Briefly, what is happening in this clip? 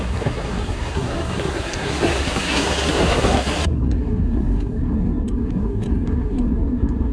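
A moving car: wind rushing over the microphone.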